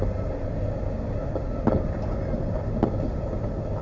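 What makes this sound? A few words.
fireworks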